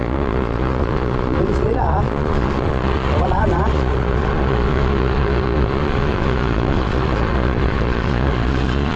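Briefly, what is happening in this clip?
Motorcycle engine running at a steady cruising speed, a constant drone with road and wind noise over it.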